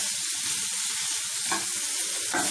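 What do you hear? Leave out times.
Chicken pieces and sliced onion sizzling in hot oil in a frying pan, stir-fried with a spatula that scrapes against the pan a few times.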